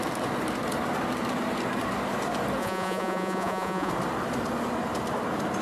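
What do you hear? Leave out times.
A 45 mm gauge model train running along its track.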